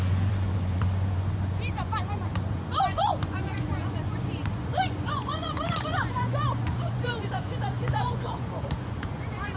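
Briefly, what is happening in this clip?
Scattered distant voices and calls with sharp knocks and clicks throughout, over a low steady hum.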